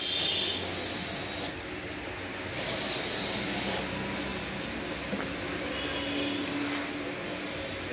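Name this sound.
knife cutting rubber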